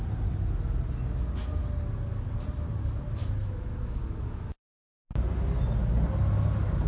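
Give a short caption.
Volvo B7RLE bus under way, heard from the rear of the saloon: the six-cylinder diesel runs with a deep rumble and a whine that rises and falls in pitch with road speed, and the interior gives light rattles and clicks.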